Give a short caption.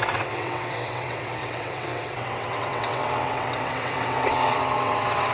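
Radio-controlled model airplane engine buzzing in flight.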